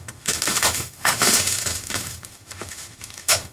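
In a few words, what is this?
card pack wrapper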